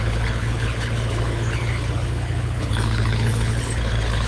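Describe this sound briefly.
Komatsu bulldozer's heavy diesel engine running steadily, with a deep low rumble.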